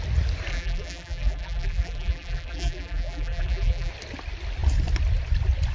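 Shallow river water running over rocks, a soft steady rush, with a low uneven rumble underneath and a few faint clicks.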